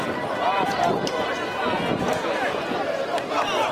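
Several voices of sideline spectators and players talking and calling out over one another at a football match, a steady babble with no single clear speaker.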